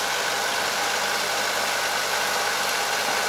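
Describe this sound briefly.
Kubota tractor's diesel engine running steadily under load while it pulls and drives a Kobashi levee coater building a paddy levee, with a steady mechanical whine over the engine. The sound grows slowly louder as the tractor comes closer.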